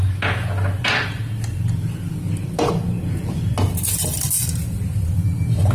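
Metal kitchen utensils clinking and knocking against a pan and other vessels, about six separate sharp clinks with a brief hiss just after the middle, over a low steady hum.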